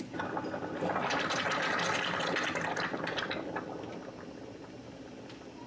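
Rancilio Silvia V3 espresso machine's steam wand blowing steam into a glass of water: a sputtering, crackling hiss that builds about half a second in and tapers away over the next few seconds as the steam knob is turned shut. The wand is slow to close, which the owner takes as a leaky steam valve needing a rebuild.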